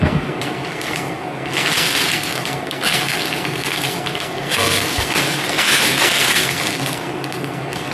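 Clear plastic packaging bags crinkling and rustling in irregular bursts as bagged parts, a cyclone separator and a coiled flexible hose, are handled, loudest about five and a half to six and a half seconds in. A couple of light knocks near the start.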